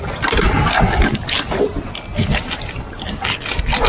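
Irregular knocks, clicks and scrapes of things being handled aboard a small fishing boat, over a low rumble.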